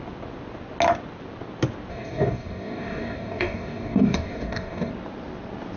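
A handful of sharp clicks and knocks of containers and a small plastic appliance being handled and set down on a counter, the loudest about a second and a half and about four seconds in.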